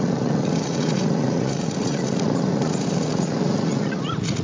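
Stick (arc) welding on a steel truck chassis frame: several short bursts of crackling arc sizzle over a steady low hum.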